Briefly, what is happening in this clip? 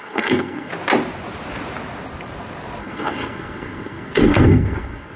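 Interior six-panel closet door under the stairs being opened, with clicks of the knob and latch.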